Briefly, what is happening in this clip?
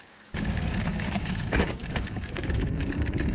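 Kingsong N1B electric scooter riding over dirt and gravel.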